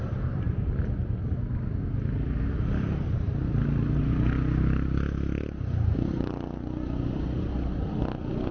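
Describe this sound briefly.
Roadside traffic: motorcycles and other vehicles running and passing.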